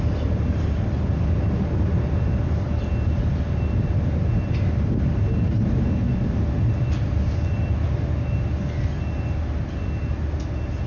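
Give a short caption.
Caltrain Stadler electric multiple unit creeping slowly along the track: a steady low rumble with a faint steady hum and a faint, on-and-off high tone above it.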